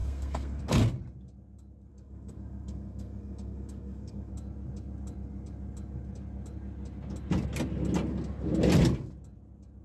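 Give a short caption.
VW T4 van doors being worked while the engine idles.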